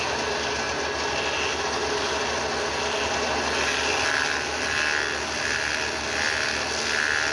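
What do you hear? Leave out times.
A power tool running steadily on wood.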